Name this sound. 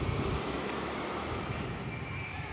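traffic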